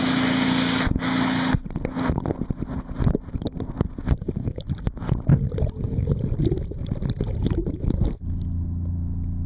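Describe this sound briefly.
Water sloshing and knocking against a Kodak PlaySport waterproof camera as it goes under: a loud hiss.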